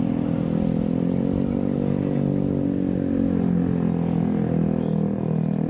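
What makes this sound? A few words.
train horn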